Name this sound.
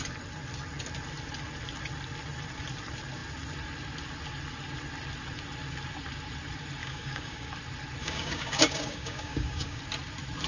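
boiling ramen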